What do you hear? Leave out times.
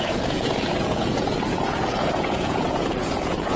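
Airbus AS350 helicopter running close by as it lands on snow and then sits with its engine running and rotor turning: a steady turbine-and-rotor noise with a low rotor hum.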